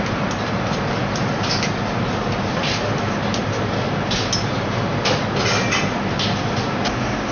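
Steady hum of a commercial kitchen's ventilation, with scattered clinks of a spoon and metal against a stainless steel bowl and a short cluster of louder metal clinks about four and a half to five and a half seconds in.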